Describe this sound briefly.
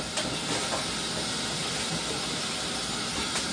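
Steady hiss in the kitchen.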